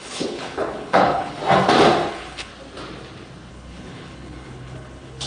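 Knocks and clunks of an ophthalmic examination instrument being moved and adjusted at the patient's head. The loudest knock comes about one and a half seconds in. After it there is a faint low hum, and a single click comes near the end.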